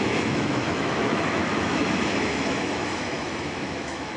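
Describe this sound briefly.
Class 142 Pacer diesel multiple unit running in along the track.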